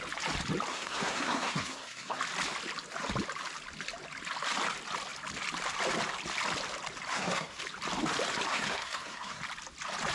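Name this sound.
flowing water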